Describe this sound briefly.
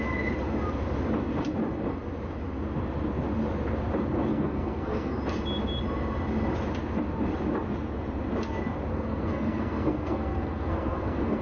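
Diesel railcar running on the track, heard from inside the front of the train.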